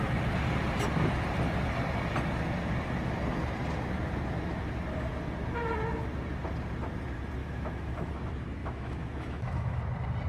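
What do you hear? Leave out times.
Diesel locomotive engine running steadily.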